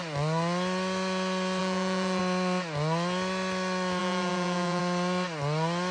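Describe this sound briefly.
Stihl MS 382 two-stroke chainsaw ripping a log lengthwise into a thin plank.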